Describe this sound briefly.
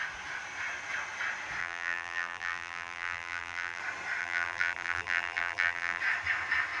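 OO gauge model trains running on the layout: a steady motor whirr and rapid clicking of wheels over the track.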